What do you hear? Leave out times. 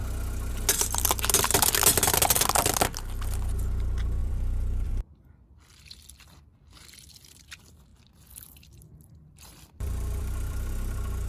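Car tyre slowly rolling over a packet of round crackers and crunching them, over the low hum of the car's engine.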